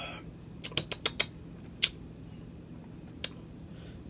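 A person tasting a dark cream soda: a brief sip at the very start, then a quick run of small lip-smacking clicks about a second in and two more single clicks later, as the taste is worked over.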